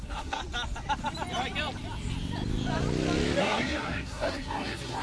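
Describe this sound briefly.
People's voices and chatter.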